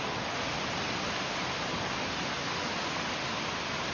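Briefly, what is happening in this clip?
Steady rush of falling water from a wide river waterfall.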